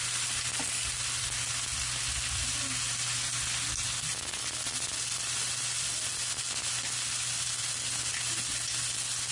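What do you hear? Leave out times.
Slices of pork belly sizzling steadily in a nonstick frying pan, with a couple of sharp clicks.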